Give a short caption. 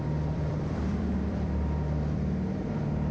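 Motorboat engine running steadily at speed, a constant low drone, with the wake rushing and splashing along the hull.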